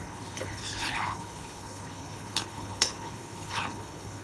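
Perforated metal skimmer stirring cashews frying in hot oil and ghee in an iron kadai: a faint sizzle under two scraping strokes, with three sharp clinks of the skimmer against the pot in the second half.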